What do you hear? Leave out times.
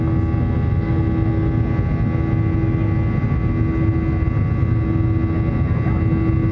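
Cabin noise of a Boeing 737-800 climbing out after takeoff, heard from a seat beside the wing: the CFM56-7B turbofan engines running at climb power as a steady low rush with several steady whining tones over it.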